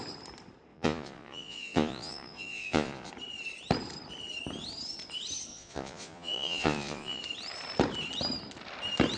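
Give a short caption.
Fireworks going off overhead: a long series of sharp bangs and crackles, many close together. Over the first two-thirds a high whistle rises in pitch again and again.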